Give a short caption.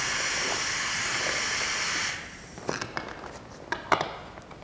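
Compressed air from an SCBA bottle hissing steadily through the inflation hose into an inflatable rescue boat's floor valve as it is filled until firm.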